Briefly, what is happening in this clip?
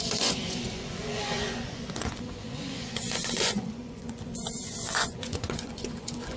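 Handling noise from the open CD player: short scrapes and knocks as its plastic chassis and parts are moved about on the workbench, four or five separate bumps over a steady faint hum.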